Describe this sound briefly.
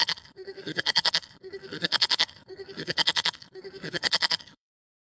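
Goat bleating again and again.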